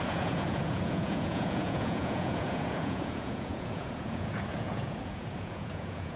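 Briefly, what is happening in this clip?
Small waves breaking and washing onto the shore, the surf swelling and easing in turn.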